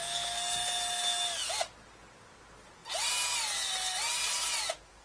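Cordless drill running in two bursts of about two seconds, boring holes through horse chestnuts held in the hand. Its motor whine drops in pitch midway through the second burst, then rises again before it stops.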